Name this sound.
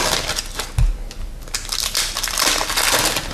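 foil wrapper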